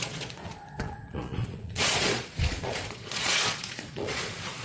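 Crinkling and rustling of something being handled, coming in uneven swells, loudest about two seconds in and again about three and a half seconds in.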